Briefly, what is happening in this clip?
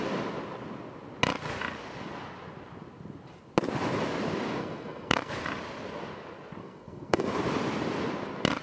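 A 30-shot, 30mm consumer firework cake (Celtic Fireworks 'Stealth Rising') firing its shots one after another.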